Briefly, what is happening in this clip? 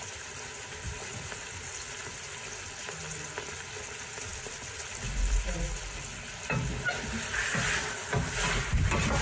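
Raw meat sizzling in hot oil in a stainless steel pressure cooker. After a faint start.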